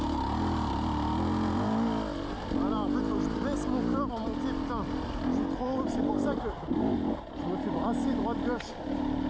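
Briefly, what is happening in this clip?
KTM 250 EXC two-stroke enduro motorcycle engine revving up and down over and over.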